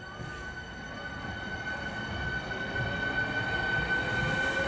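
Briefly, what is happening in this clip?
Hankyu 1300 series electric train pulling away and accelerating, growing steadily louder. Its VVVF inverter-driven traction motors whine.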